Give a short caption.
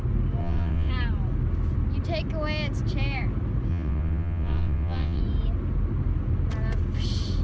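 Steady low road rumble of a car in motion, heard from inside the cabin. A child's voice makes short wordless sounds over it several times.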